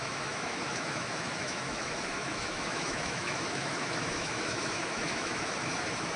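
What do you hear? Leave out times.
Torrential rain pouring down on tree leaves and splashing on paving stones, a steady, even hiss with no let-up.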